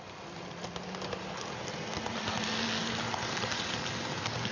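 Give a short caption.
HO-scale model train of tank wagons running past on the layout's track, wheels and motor rattling along the rails.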